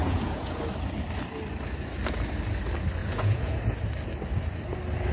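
Wind buffeting a phone's microphone during a walk, a low rumble that swells and fades, with a few faint clicks.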